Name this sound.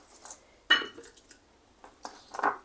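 kitchenware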